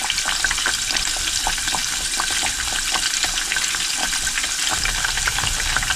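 Breaded catfish fillets frying in about half an inch of hot oil in a saucepan, a steady dense crackle of popping oil.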